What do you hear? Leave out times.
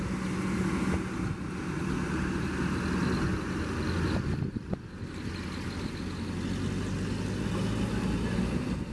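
Electric high-speed Comprehensive Inspection Train (CIT) rolling past under its own power from the overhead catenary, not pushed by a locomotive: a steady low rumble of wheels on rails with a low steady hum.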